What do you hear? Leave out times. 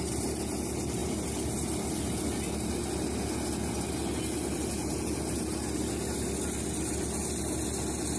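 Tractor engine running steadily.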